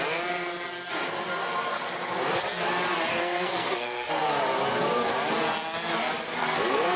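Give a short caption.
Racing motorcycles passing at full throttle, their engines revving up and dropping back again and again in pitch as the bikes accelerate, shift and brake through the corners.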